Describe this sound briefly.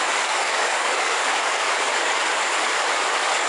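Steady rushing noise of the creek's flowing water.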